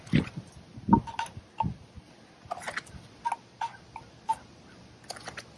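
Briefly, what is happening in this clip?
Miller 9545 injector leak-off test vials clicking and knocking as they are lifted out of their foam-lined case and pushed onto the fuel injector return nipples.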